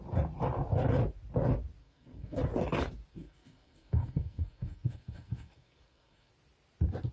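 Irregular taps, knocks and rubbing as a makeup brush and a plastic palette are handled close to the microphone, with a short pause of about a second near the end.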